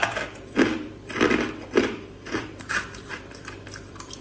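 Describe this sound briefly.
Close-up crunching and chewing of porous carbonated ice, the bites coming in quick clusters of crisp crackles.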